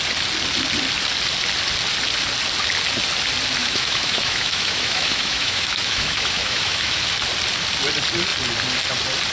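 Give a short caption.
Steady splashing hiss of a pond fountain's spray falling back onto the water, with a few faint ticks.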